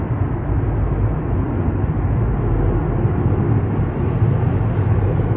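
Airbus A321 twin-jet airliner flying overhead: steady, low-pitched jet engine noise with no distinct tones.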